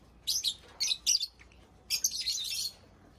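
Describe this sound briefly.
A flock of lovebirds and other small parrots in an aviary chirping and chattering in repeated short bursts of high-pitched calls.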